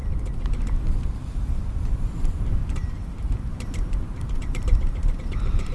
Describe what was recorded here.
Pinging flagpole ... St Bartholowmews church yard ... Newbiggin ... open lavaliers clipped to sandwich box ... background noise from blustery wind ... voices ...